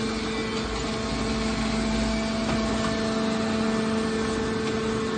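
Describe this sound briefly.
Hydraulic scrap metal baler's electric motor and hydraulic pump unit running steadily: a constant hum with a few steady tones.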